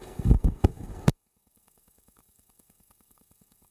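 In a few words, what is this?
thump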